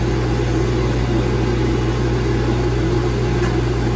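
Steady low electrical hum with an even fan-like hiss, unchanging, with no distinct events.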